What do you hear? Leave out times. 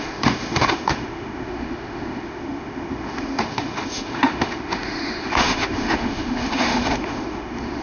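Hot Wheels blister-pack cards, cardboard backing and plastic bubbles, being handled and shuffled: scattered light clicks and rustles in two clusters.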